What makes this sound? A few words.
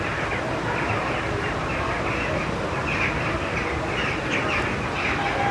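birds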